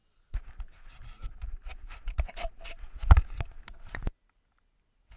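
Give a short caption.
Water splashing over a kayak-mounted camera, with close knocks and scrapes against its housing, in two stretches that each cut off suddenly.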